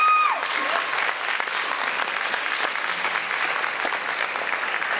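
Theatre audience applauding steadily. A high held vocal note cuts off about half a second in.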